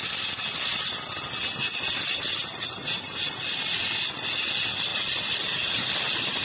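Handheld marble cutter with a Super Steel cutting blade, running and cutting through a stone slab, wet-cut with a water feed. A loud, steady, high grinding hiss that grows a little louder about half a second in.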